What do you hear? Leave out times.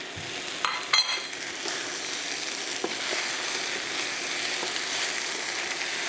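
Sliced potatoes and onions sizzling in hot oil in a stainless steel skillet while being stirred and tossed with a wooden spatula.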